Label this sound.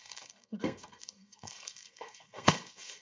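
plastic wrap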